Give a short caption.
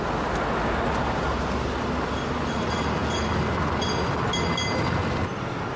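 An old electric streetcar running on its rails in a steady rumble.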